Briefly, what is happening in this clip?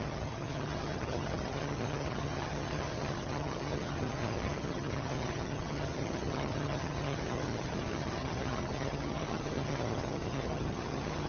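RNLI inshore lifeboat's outboard engines running at speed through rough sea, a steady low drone under a loud rush of wind on the microphone and spray off the hull, with a Sea King helicopter hovering close overhead.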